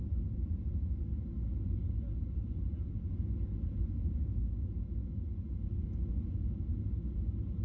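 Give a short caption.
Cabin noise of a Boeing 777-300ER airliner descending on final approach: a steady low rumble of airflow and engines heard inside the cabin, even throughout.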